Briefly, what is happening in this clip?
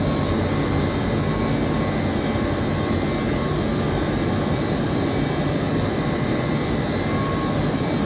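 Steady drone of a running chiller plant: a Trane screw-type chiller with its circulating water pumps, a dense hum with a few thin, steady whining tones over it.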